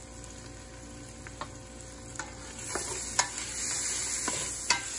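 Garlic, onion and ginger sizzling in butter in a stainless steel stockpot, stirred with a spatula that scrapes and clicks against the pot about once a second. The sizzle grows louder about halfway through, with the butter starting to burn.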